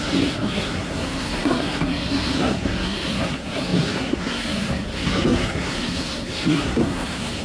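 A felt duster wiped back and forth across a whiteboard, erasing writing in a run of short rubbing strokes about once a second, with a soft thump past the middle.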